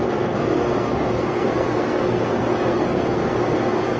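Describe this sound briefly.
Rheem 4-ton central air conditioner's outdoor unit, Copeland scroll compressor and condenser fan, running with a steady hum and fan noise.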